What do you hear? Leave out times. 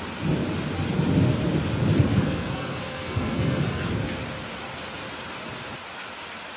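Steady rain hissing.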